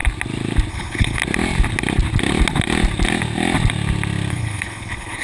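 Small dirt bike engine revving up and down while riding, with many sharp knocks and rattles. About four seconds in, the engine settles to a lower, steadier note.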